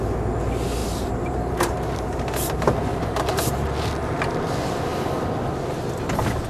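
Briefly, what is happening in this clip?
Tipper lorry driving along with its diesel engine running steadily, heard from inside the cab, with a few short knocks.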